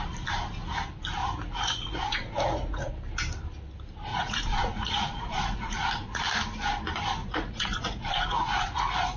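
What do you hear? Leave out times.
Close-up chewing and mouth sounds of a person eating grilled chicken: dense, irregular wet clicks and small crunches.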